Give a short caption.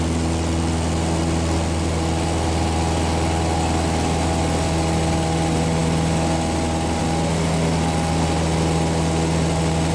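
Light airplane's engine and propeller heard from inside the cabin: a steady, unchanging drone in cruise flight.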